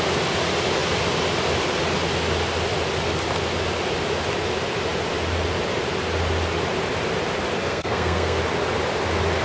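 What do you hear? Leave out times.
Steady, even hiss of open-air background noise, with a faint low rumble that comes and goes.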